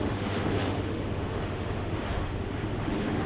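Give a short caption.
Two Bell military helicopters, a UH-1 Venom and an AH-1 Cobra, flying low past together: steady turbine and rotor noise with a low hum and the beat of the rotor blades.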